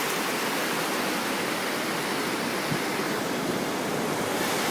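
Atlantic Ocean surf breaking and washing up a sandy beach: a steady rush of water.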